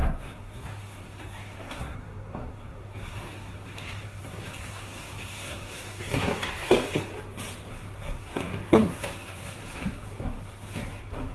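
Wrapped cardboard present boxes being handled and stuffed into a jute sack: scattered rustling and knocks, loudest about six and a half and nine seconds in, over a steady low hum.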